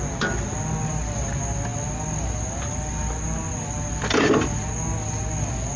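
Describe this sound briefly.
Steady high-pitched chirring of crickets.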